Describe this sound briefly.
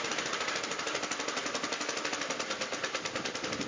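The single-cylinder, air-cooled engine of a 1920 Briggs & Stratton Flyer's rear motor wheel running with a rapid, even popping exhaust.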